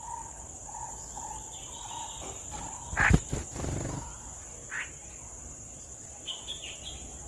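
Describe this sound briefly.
Garden bird and insect sounds.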